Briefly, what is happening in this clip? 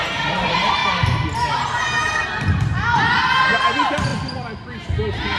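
Indoor volleyball rally on a gym's hardwood floor: thuds of ball contacts, repeated high-pitched squeaks of sneakers, and players' and spectators' voices, all echoing in the gym.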